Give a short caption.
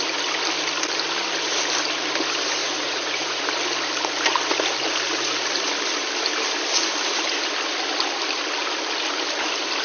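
Small creek running steadily, with a few faint clicks and rustles of brush and twigs being handled.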